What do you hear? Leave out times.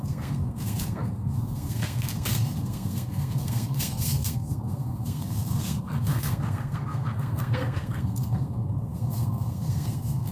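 Dried taro leaves crackling and rustling as they are torn and crumbled by hand, over a steady low hum.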